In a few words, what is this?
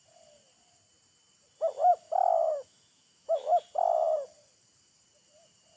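dove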